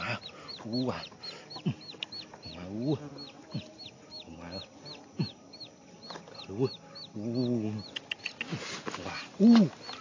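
Chickens clucking in short calls while a person calls them in with repeated "ma". Throughout, a thin high chirp repeats two or three times a second, and a louder, noisier burst comes near the end.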